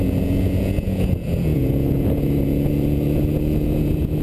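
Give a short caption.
BMW R75 airhead flat-twin motorcycle engine running under way at a steady cruise, with wind rush.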